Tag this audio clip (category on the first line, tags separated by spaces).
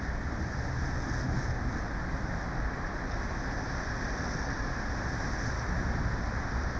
Soundscapes > Nature
field-recording phenological-recording nature raspberry-pi Dendrophone modified-soundscape artistic-intervention alice-holt-forest natural-soundscape sound-installation weather-data soundscape data-to-sound